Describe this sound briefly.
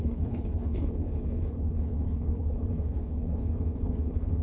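Old electric sewing machine stitching in two runs of fast, even ticking.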